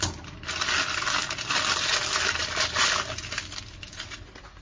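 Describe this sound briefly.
A plastic instant-noodle packet being torn open and crinkled by hand.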